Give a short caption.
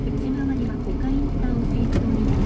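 A car driving, heard from inside the cabin: a steady low rumble of engine and road noise.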